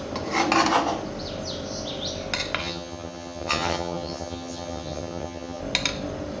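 A metal spoon clinking and scraping against a frying pan and plate as syrup-soaked candied orange slices are lifted out. There is a short scrape about half a second in, then a handful of sharp clicks, over a steady hum.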